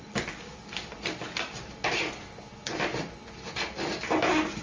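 Scrapbook paper being folded by hand and creased with a bone folder: faint, irregular rustles and short scrapes of paper.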